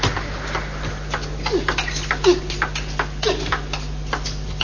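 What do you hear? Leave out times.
Table tennis ball clicking off the rackets and the table.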